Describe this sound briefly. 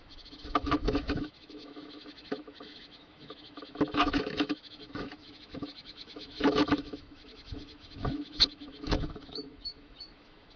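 Irregular knocks and scrapes on a wooden nestbox, loudest in a few clusters, over a steady low hum.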